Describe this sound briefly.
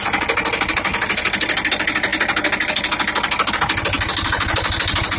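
Massey Ferguson 241 tractor's three-cylinder diesel engine running, a fast, even clatter of firing strokes.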